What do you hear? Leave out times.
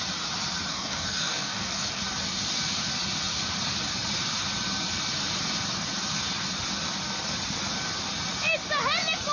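Red MD 902 Explorer air-ambulance helicopter running on the ground with its main rotor turning: a steady turbine whine and rush.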